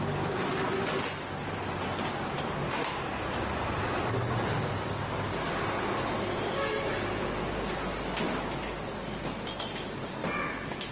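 Road traffic: steady vehicle noise with a low engine hum and a few sharp clicks.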